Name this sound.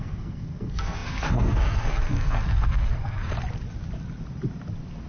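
fish splashing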